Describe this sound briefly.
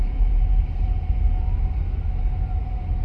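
A boat's engine running steadily: a deep rumble with a steady mid-pitched whine above it.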